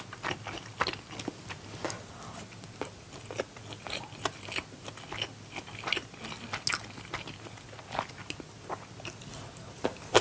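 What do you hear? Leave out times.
Close-up chewing and crunching of bone-in yangnyeom (sweet-spicy sauced) fried chicken.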